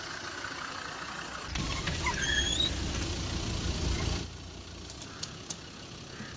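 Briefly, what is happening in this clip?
Crows cawing repeatedly over a steady outdoor background, with scattered sharp clicks.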